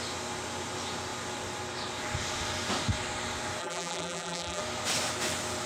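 Steady background hiss, with faint knocks of a handheld phone being handled about three seconds in and a sharper click about five seconds in.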